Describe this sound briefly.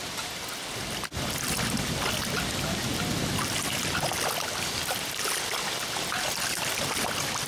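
Choppy lake water lapping and slapping against a concrete harbour wall, with wind buffeting the microphone as a low rumble and scattered short clicks and splashes throughout.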